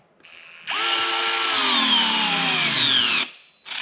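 DeWalt 8-volt gyroscopic cordless screwdriver driving a screw into a wooden block without a pilot hole. Its motor whine runs for about two and a half seconds, falls steadily in pitch through the second half, then cuts off sharply. A few short, quieter bursts come before it and once more near the end.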